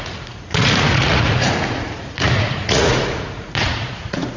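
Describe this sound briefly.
Volleyballs being struck and bouncing on a hardwood gym floor: a run of about eight sharp smacks and thuds, each ringing out in the hall's echo.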